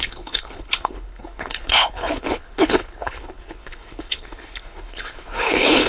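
Close-miked eating: a person biting into and chewing a soft piece of sauce-covered meat, with many small mouth clicks and a few louder bites.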